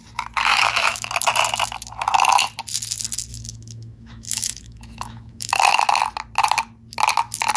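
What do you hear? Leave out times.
Candy packaging being handled and opened by hand: plastic wrappers and a cardboard box crinkling, crunching and tearing in irregular short bursts, with sharp clicks between them.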